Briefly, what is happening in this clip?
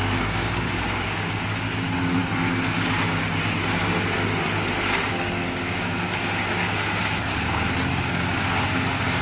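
Tractor engines running steadily under load while a Papec one-row forage chopper cuts standing corn and blows the chopped corn up its spout into a wagon: a continuous mechanical din of engine, cutter and blower.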